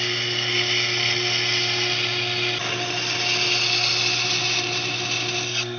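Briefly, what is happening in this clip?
Tormek T8 wet grinder running while a dull Mora knife is ground in a jig on its grindstone: a steady motor hum under a hissing scrape of steel on the wet stone.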